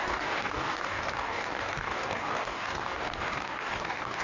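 Audience applauding: many people clapping, dense and steady.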